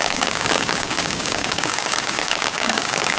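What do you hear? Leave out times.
Steady rain falling outdoors: a dense crackle of many drops hitting hard ground.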